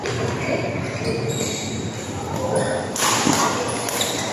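Badminton rackets striking shuttlecocks: sharp, irregular hits from the rallies, the loudest about three seconds in, echoing in a large hall over a background murmur of voices.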